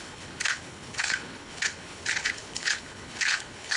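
Layers of a Valk 2M 2x2 speed cube being turned in quick succession, about nine short plastic clacks, one for each turn of a nine-move algorithm.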